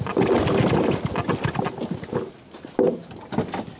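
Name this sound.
handcart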